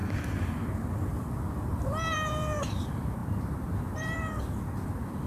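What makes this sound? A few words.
cat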